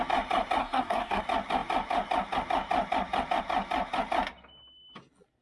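John Deere 310 backhoe's diesel engine cranking on the starter, with a rhythmic chug of about five beats a second, without firing. The cranking stops abruptly about four seconds in, followed by a faint click. The engine is being jump-started off a weak battery and is not catching.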